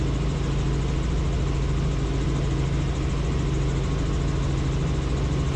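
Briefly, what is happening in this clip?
Helicopter in flight: the engine and rotor make a loud, steady drone that holds unchanged throughout.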